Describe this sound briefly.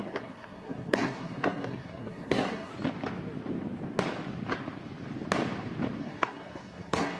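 Aerial firework shells bursting in rapid succession.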